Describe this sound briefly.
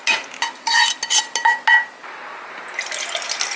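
Instant noodles and sauce sizzling in a small saucepan on a gas stove while being stirred with wooden chopsticks.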